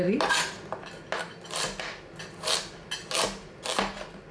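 Chef's knife chopping celery on a cutting board: a sharp knock of the blade on the board about every two-thirds of a second.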